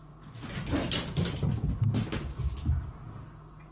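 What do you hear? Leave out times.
A few light taps.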